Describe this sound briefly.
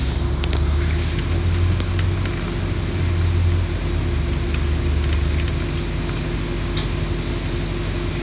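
Inside an RTS transit bus under way: steady diesel drone and road rumble, with a faint whine that rises and falls.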